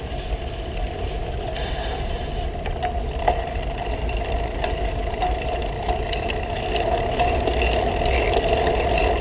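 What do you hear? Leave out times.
Steady wind and rolling noise of a bicycle towing a cargo trailer through motor traffic.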